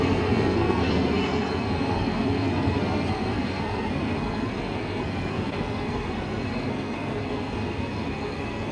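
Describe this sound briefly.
Rail Polska M62M diesel locomotive running past at close range.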